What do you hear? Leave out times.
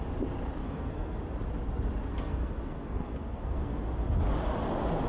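City street traffic: a steady wash of passing vehicles.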